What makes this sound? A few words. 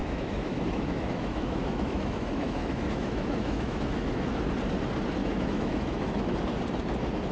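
train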